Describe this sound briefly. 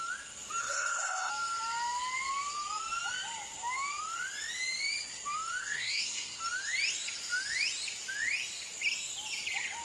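Forest ambience: steady high insect drone, with a bird singing a run of whistled notes that sweep up and down.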